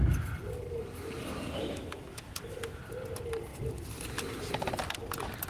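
A pigeon cooing repeatedly in the background, with a low bump just after the start and a cluster of small sharp clicks near the end from a plastic electrical connector being handled.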